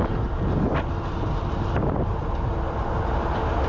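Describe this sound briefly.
Electric scooter motor whining as it rides.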